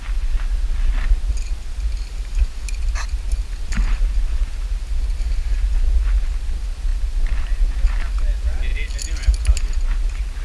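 Steady low rumble of wind and movement on a helmet camera's microphone, with a few brief scuffs of hands on sandstone as a climber moves up the rock.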